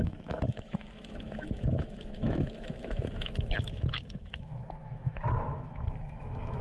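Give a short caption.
Sound picked up by a camera held underwater: muffled water movement and gurgling, broken by many short knocks and clicks.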